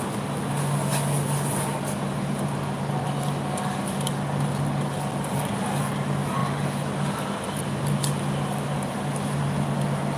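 A steady low hum over a constant hiss of background noise, with a few faint clicks.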